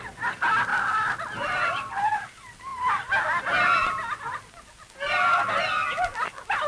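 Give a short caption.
Old film soundtrack.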